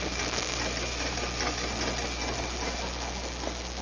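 Steady tape hiss with a low, even mains hum, the background noise of an old cassette recording, with no other distinct sound.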